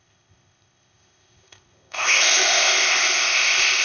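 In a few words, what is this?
chainsaw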